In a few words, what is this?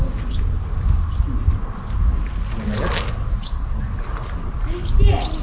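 birds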